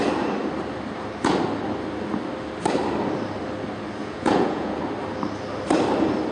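Tennis ball struck back and forth with rackets in a rally: five sharp hits about a second and a half apart, each echoing briefly in an indoor tennis hall.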